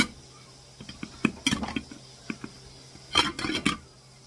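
Kitchen handling noise: a sharp knock, then a run of clicks and knocks as dishes and utensils are moved about, with a short louder noisy stretch about three and a half seconds in.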